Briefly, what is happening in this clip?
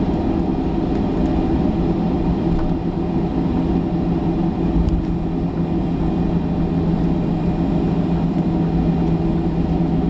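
Cabin noise of a Boeing 737-800 taxiing, its CFM56-7B turbofan engines running at low taxi power: a steady low hum with a constant tone under the rush of air and machinery.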